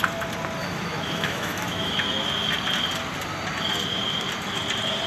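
A cockatiel moving about in a wire cage: small clicks and taps over a steady low hum. A thin, high, steady tone comes and goes about five times, each lasting up to about a second.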